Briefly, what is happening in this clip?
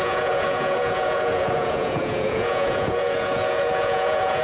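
Wilmington & Western No. 58 steam locomotive passing with its coaches, the wheels clicking over the rail joints.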